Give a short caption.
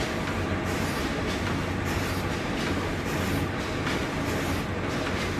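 Pickled Chinese cabbage packing machine running steadily.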